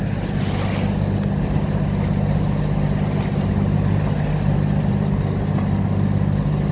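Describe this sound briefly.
A small fishing boat's engine running steadily with a low hum while the boat moves through choppy water, with wind and water rushing past. A few brief knocks are heard over it.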